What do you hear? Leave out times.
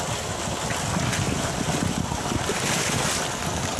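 Wind buffeting the microphone in a heavy, uneven rumble.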